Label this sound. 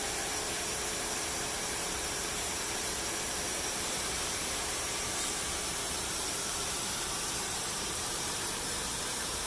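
grinder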